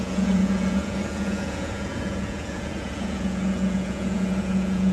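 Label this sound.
vehicle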